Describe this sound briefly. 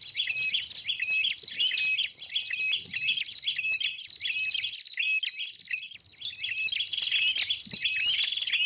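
Tailorbird lure recording mixing the calls of prenjak lumut and red-headed prenjak (ashy tailorbird).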